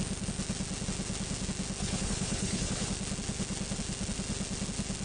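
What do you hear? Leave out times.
Steady low buzz with hiss and a thin high whine from a blank, unrecorded stretch of videotape playing back as static.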